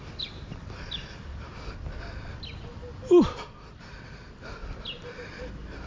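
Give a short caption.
A man breathing hard from walking up a steep hill.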